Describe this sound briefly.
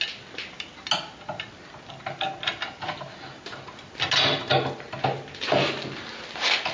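Handle parts and metal fasteners being handled and fitted to a portable generator's tubular steel frame: irregular clicks, clinks and knocks.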